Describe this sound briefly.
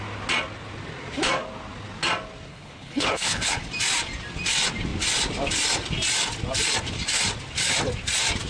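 Hammer blows on a truck's steel rear axle spindle.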